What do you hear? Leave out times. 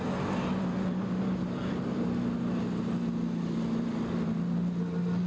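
Vehicle engines running in street traffic, a continuous rumble and hiss.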